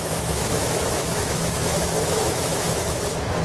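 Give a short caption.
Robotic spray gun hissing over the steady rumble of paint-booth machinery.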